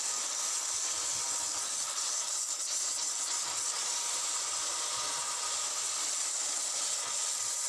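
Wood lathe spinning a turned table leg while it is sanded by hand, giving a steady hiss.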